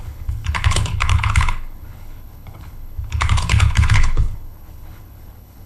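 Typing on a computer keyboard in two quick bursts of rapid keystrokes, each lasting about a second and a half, with a short pause between them.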